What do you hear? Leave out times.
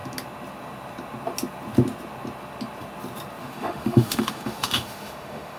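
Scattered clicks and light knocks of small hand tools and metal camera parts being handled on a workbench.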